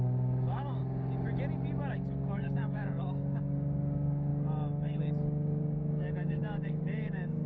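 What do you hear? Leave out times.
Turbocharged Nissan 350Z V6 heard from inside the cabin while driving.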